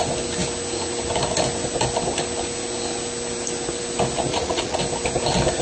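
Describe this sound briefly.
Typing on a computer keyboard: faint, irregular keystrokes as a sentence is typed out.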